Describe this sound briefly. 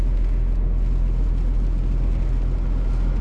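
Scania R450 truck cruising, its engine and road noise making a steady low drone with an even hum underneath.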